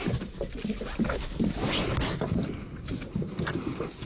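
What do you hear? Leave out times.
Irregular knocks, thumps and rubbing from handling rope and an inflatable dinghy pulled alongside a sailboat's hull.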